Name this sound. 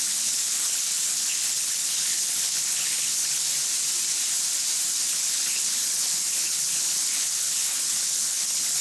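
shower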